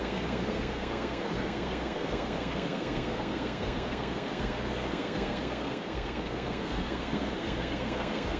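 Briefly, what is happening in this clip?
Steady rushing of a small creek's flowing water.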